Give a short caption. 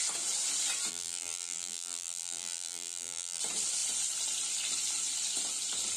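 Garlic cloves and mustard seeds sizzling in hot oil in a stainless-steel pot as a tempering (tadka), with a spoon stirring and scraping against the pot.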